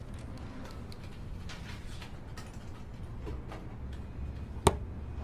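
Small desk sounds: papers shifted by hand and a pen moving over drawing paper along a ruler, giving soft scratches and ticks over a low room hum, with one sharp click about four and a half seconds in.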